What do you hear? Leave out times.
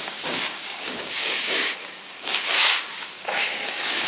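Cloth rustling in irregular swishes as lightweight trousers are handled and the drawstring is pulled through the waistband.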